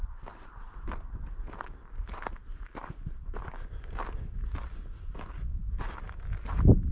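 Footsteps of the person filming, walking at an easy pace along a partly snowy dirt path, a bit under two steps a second. A louder low rumble comes in near the end.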